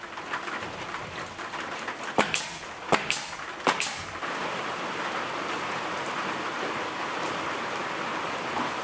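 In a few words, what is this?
rain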